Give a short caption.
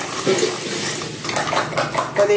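Raw crab pieces being mixed by hand in a stainless steel kadai, the hard shells clattering and scraping against the metal bowl.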